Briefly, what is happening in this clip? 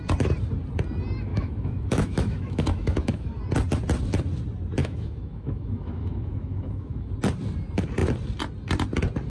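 Fireworks display: shells launching and bursting in a rapid, continuous barrage of sharp bangs over a low rumble.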